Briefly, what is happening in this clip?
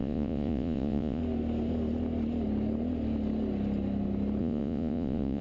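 Can-Am Renegade 1000 quad's V-twin engine running under way on a dirt track.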